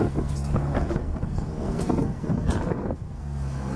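A motor vehicle's engine humming steadily and low, with gusty wind buffeting the microphone. The gusts drop away about three seconds in while the low hum carries on.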